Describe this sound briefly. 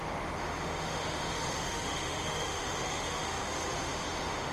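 SNCF BB 22200 electric locomotive hauling an intercity train slowly into a station.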